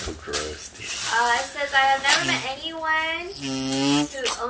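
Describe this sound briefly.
Voices speaking, not made out as words.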